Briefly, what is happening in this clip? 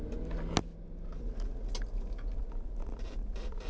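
Road and engine rumble inside a moving SUV's cabin.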